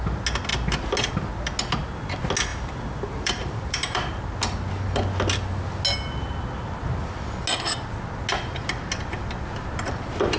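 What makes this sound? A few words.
wrench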